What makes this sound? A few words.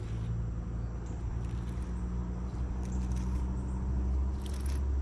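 vehicle engine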